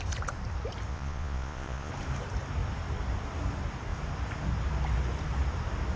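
Canoe gliding on a calm river, with water gurgling and lapping against the hull over a steady low rumble. A few light clicks come about half a second in.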